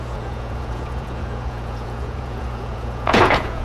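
A steady low hum with a faint hiss under it. Near the end comes a short burst of handling noise as a brass-nozzled air blow gun is picked up and worked with.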